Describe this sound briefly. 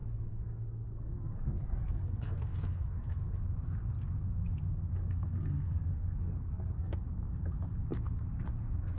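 A steady low rumble with many light, scattered clinks and clicks.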